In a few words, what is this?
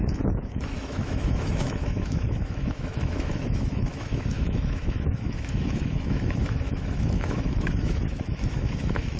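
mountain bike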